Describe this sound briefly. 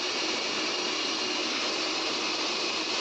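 Pressurised gas hissing steadily out of a leak in a window AC's copper coil pipe: the leak the pressure test has found.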